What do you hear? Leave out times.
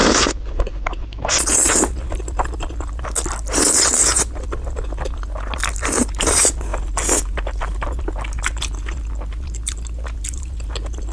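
Close-miked mukbang eating: wide cold liangpi noodles in sesame sauce slurped up off chopsticks, with wet chewing between mouthfuls.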